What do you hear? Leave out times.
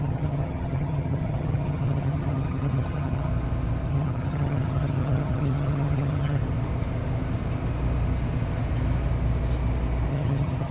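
Heavy diesel engine running steadily: an even low rumble with a few faint steady tones above it.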